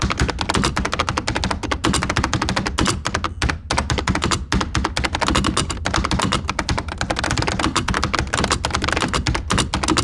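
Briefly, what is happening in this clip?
Fast, continuous computer keyboard typing: a dense run of quick keystroke clicks.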